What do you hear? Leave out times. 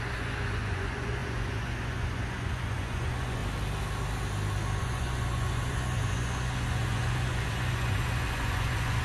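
1988 Volvo 240 GL sedan's engine idling with a steady low hum.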